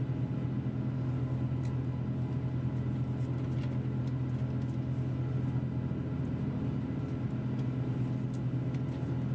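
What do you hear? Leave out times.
Series 283 tilting diesel railcar (KiHa 283) in motion, heard from inside the passenger cabin: its diesel engine running with a steady low hum over a constant running rumble.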